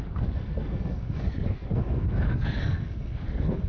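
Strong wind buffeting the camera's microphone: a gusting low rumble.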